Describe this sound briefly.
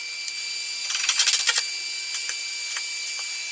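Metal parts and pliers clinking and tapping against steel at a bench vise, many sharp clicks over a steady high-pitched whine.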